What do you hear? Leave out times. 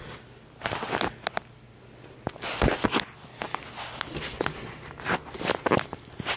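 Footsteps of a person walking through a house, with irregular knocks and scuffs from the phone being carried in hand.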